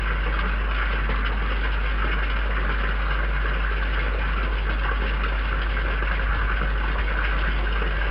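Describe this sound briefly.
Steady hiss over a low electrical hum, unchanging throughout: the noise floor of a security camera's built-in microphone, with no distinct eating sounds standing out.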